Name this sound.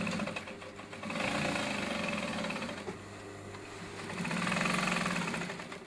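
sewing machine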